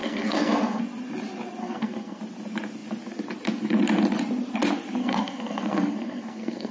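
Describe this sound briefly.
Pet rose-ringed parakeet fussing with a plastic wheeled toy: scattered light clicks and taps of beak and toy on plastic.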